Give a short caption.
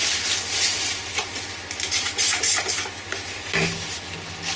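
Paper towel rubbing and rustling over the plastic instrument-cluster housing and its chrome rings.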